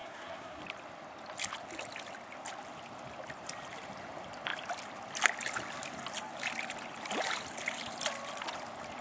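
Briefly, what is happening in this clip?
Small waves lapping and trickling at the river's edge in irregular little splashes, over a steady hum from the passing lake freighter.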